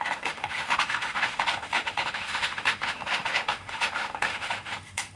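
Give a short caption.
A wooden stirrer scraping and clicking around the inside of a plastic cup, mixing track sleeper grime paint with thinners.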